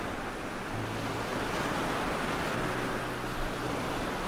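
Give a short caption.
Rain-and-wind ambience track.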